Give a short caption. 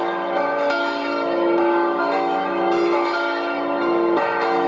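Full peal of five swinging church bells tuned d', f', g', b-flat' and c'' (four cast by Rüetschi of Aarau in 1956, one by Jakob Rüetschi in 1834), ringing to call to the Sunday service. Their strokes overlap in a continuous, steady ringing.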